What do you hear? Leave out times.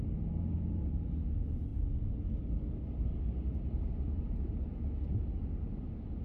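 A moving car: a steady low rumble of engine and tyre noise.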